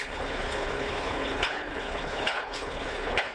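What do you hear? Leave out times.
A heavy truck's engine running steadily.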